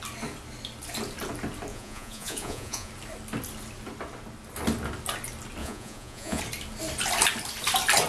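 Bath water splashing and sloshing in a plastic infant bathtub as a baby shifts and kicks her legs, in irregular splashes that come thicker and louder in the second half.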